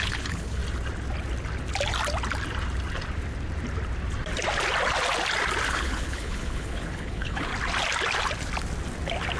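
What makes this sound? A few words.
ocean waves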